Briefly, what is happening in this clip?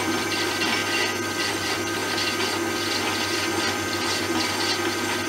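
Hobby lathe-mill combination machine running steadily while turning down a workpiece's diameter, the carriage feeding slowly along the bed. A constant low hum, with light, irregular higher noise on top.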